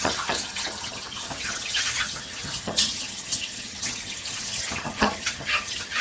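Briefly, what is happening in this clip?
Water spraying from a handheld bath sprayer onto a puppy and splashing in a bathtub: a steady hiss broken by irregular splashes.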